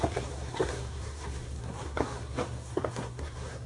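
Plastic Blu-ray and DVD cases being handled and set down: scattered light clicks and taps with small rustles, over a steady low hum.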